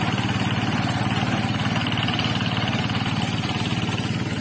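Engine of a portable rice thresher running steadily at a fast even beat, working under load while threshing harvested rice stalks.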